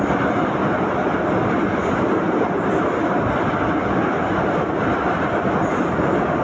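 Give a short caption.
A 'Nomernoy' (81-717/714-series) metro train accelerating hard.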